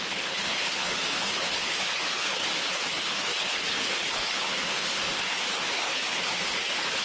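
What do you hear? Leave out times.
Small waterfall, the upper portion of Tip Toe Falls, with water pouring and splashing in a steady, even rush that does not change.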